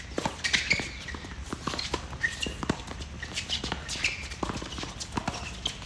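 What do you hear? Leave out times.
Doubles tennis rally on a hard court: sharp pops of the ball off the racquets and the ball bouncing, with the players' footsteps and short high shoe squeaks in between.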